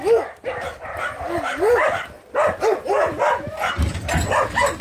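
A dog barking repeatedly in short, irregular barks. A low rumble comes in near the end.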